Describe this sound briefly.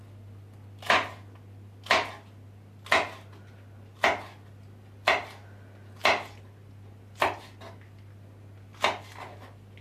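Kitchen knife slicing a green pepper into rings on a wooden cutting board.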